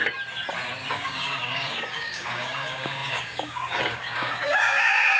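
Chickens clucking in the coop, with a long rooster crow near the end.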